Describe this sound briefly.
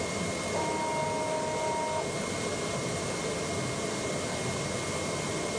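AOKE DCH-series CNC cardboard cutter running while it cuts 2 mm E-flute corrugated sheet: a steady rushing machine noise with a thin high whine throughout.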